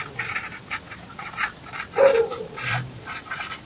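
Felt-tip marker writing on paper: a quick run of short, faint, scratchy strokes as a word is written out.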